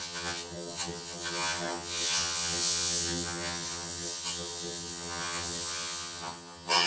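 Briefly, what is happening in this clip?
Onion slices and garlic chips sizzling in oil on a steel teppanyaki griddle, with metal spatulas tapping and scraping on the hot plate.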